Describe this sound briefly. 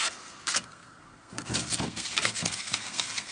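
Paper rustling and crackling as printed picture cards are handled and swapped in front of the camera. The rustling comes in two spells with a short lull between them.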